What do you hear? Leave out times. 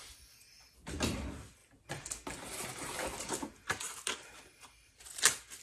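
Plastic cling wrap rustling and crinkling as it is pulled from its box and wrapped around a ball of pasta dough.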